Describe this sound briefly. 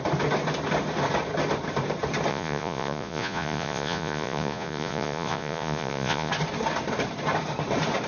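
Stripped-down front-loading washing machine running a violently unbalanced spin, its drum and loose cabinet parts clattering and banging nonstop as the machine lurches and bounces on a trampoline.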